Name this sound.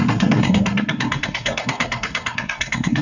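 boat engine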